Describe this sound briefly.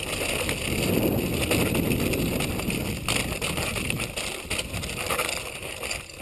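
Wind buffeting the microphone of a helmet camera on a mountain bike riding downhill over a rocky dirt trail, mixed with the rolling of the tyres.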